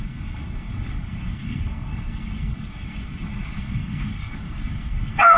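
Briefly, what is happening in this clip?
Beagle barking.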